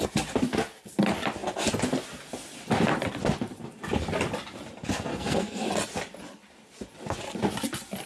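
Cardboard boxes and paper being handled: an irregular run of rustles, scrapes, taps and clicks.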